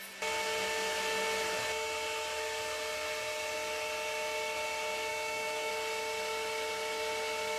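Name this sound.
CNC router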